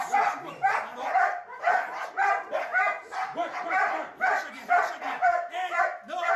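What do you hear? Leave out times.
Belgian Malinois barking repeatedly: a few scattered barks.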